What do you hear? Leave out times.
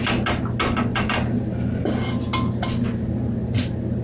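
Wooden spoon knocking and scraping against a metal skillet as scrambled eggs are scooped out.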